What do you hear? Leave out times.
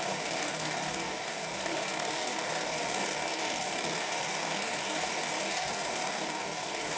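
Singer 316G electric sewing machine running steadily, its motor whirring as the needle stitches a decorative pattern.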